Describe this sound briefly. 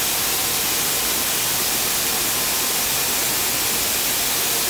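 Steady, loud hiss of a running Tessilmeccanica Saronno BCF yarn production line, with a few faint steady tones under it.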